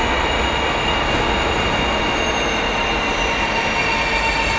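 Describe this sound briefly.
Train hauled by a Renfe class 333 diesel locomotive approaching slowly, a steady rumble with faint high tones that drift slowly lower.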